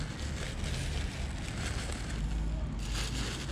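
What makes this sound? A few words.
vehicle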